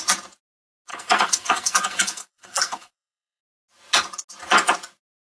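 Typing on a computer keyboard: runs of quick key clicks in several bursts, with pauses of about a second between some of them.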